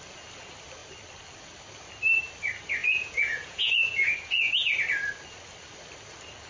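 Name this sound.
red-billed leiothrix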